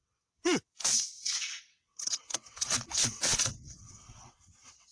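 A short falling call, then a single loud rifle shot about a second in, followed by a run of clicks and knocks as the rifle is handled.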